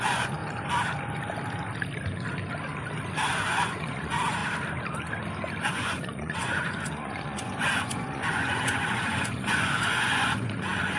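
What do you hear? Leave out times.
Water trickling and gurgling steadily along a shallow, narrow ditch, with irregular surges.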